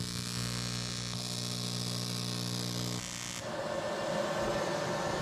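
TIG welding arc struck on an aluminium block to form a ball on the tungsten electrode: a buzzing hum over a hiss for about three seconds, from a single clean strike. The arc then cuts out and a steady hiss carries on.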